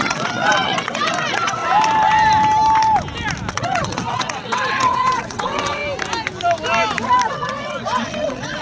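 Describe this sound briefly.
Indistinct shouts and calls from several voices across an open soccer field.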